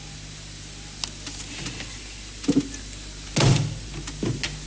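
Wooden chair being pulled out and sat on at a wooden table: a few light knocks, then one loud thump about three and a half seconds in and a smaller knock after it.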